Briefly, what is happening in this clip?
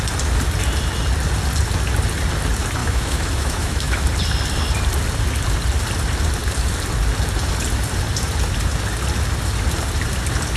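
Steady rain falling, with many small drops ticking close by over a low rumble.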